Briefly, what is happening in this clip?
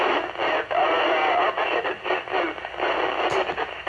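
FM receiver audio on the ISS 145.800 MHz downlink: a weak signal breaking up into choppy bursts of static with brief dropouts.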